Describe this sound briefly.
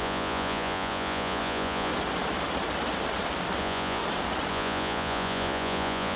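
Heavy rain pouring onto a canvas tent, heard from inside.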